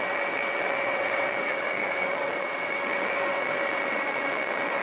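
CB radio receiver hiss on channel 28 during skip conditions, with several faint steady whistling tones over it, typical of heterodynes from distant carriers.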